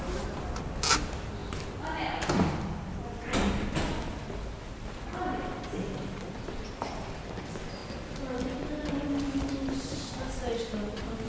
Nossa Senhora do Pópulo, Portugal - Soundwalk from Ep1 to Ep2
Recorded with a ZoomH4N. Sound-walking from Ep1 - 20 to Ep2 Parking Lot. Some wind.